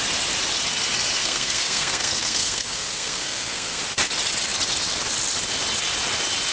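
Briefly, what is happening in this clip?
CNC plasma cutting torch cutting 3 mm steel plate.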